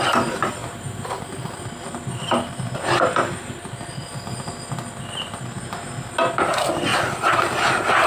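Wooden spoon knocking and scraping against a nonstick saucepan while stirring thickened chocolate sauce: scattered clicks, with a busier run of knocks near the end.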